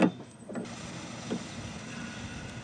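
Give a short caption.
Water rushing through a just-opened brass tap into the steam generator's feed pipe.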